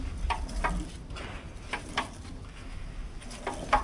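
John Deere L120 lawn tractor engine being turned over slowly by hand to check freshly reset valves. Scattered light clicks and taps from the valve train, a few in the first half and a quick cluster near the end.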